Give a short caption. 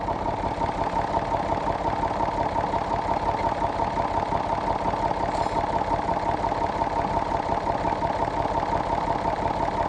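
Massey Ferguson 35 tractor engine idling steadily, a vintage tractor ticking over while standing still.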